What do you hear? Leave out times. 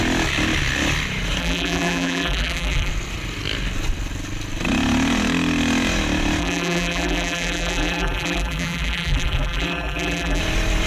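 Honda TRX450R sport quad's single-cylinder four-stroke engine revving hard and backing off again and again as it is ridden around a motocross track, heard from the rider's helmet camera.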